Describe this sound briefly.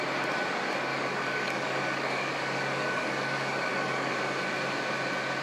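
Great Western Railway express train's underfloor diesel engines running steadily beside the platform: a constant drone with a faint high whine on top.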